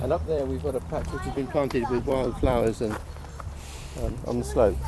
Walk Three: Wet part of the valley
Plymouth, UK, 4 October 2010